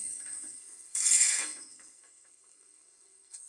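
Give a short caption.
Flat steel spatula scraping on an iron tawa as a paratha is pressed while it cooks.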